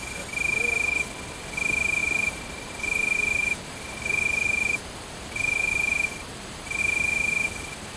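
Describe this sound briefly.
A night insect chirping.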